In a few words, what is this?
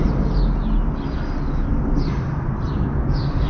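ladder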